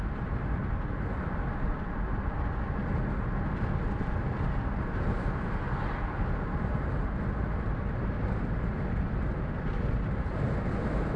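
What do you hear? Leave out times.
Car driving along a road, heard from inside the cabin: steady engine and tyre noise.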